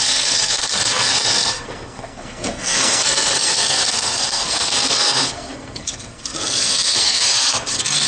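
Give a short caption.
A flat-bladed tool scraping across semi-dry, brownstone-tinted repair mortar, profiling it into a true plane with a granular surface.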